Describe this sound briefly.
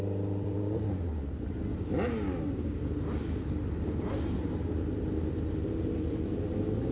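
Vehicle engines running and revving: a steady low drone.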